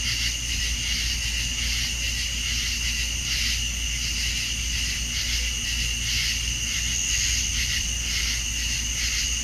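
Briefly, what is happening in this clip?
A chorus of crickets chirping steadily at night: a continuous high, rapidly pulsing trill in two pitches, with a faint steady low hum underneath.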